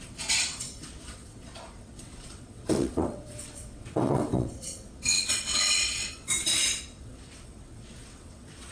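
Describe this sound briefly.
Irregular clinks and clatters of hard objects.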